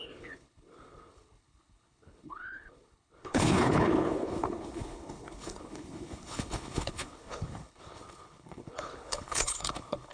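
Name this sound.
gunshot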